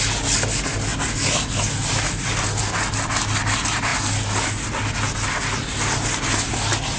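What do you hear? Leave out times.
Stiff brush scrubbing a wet, soapy tiled floor in rapid, uneven back-and-forth strokes, over a steady low hum.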